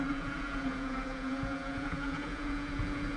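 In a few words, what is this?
go-kart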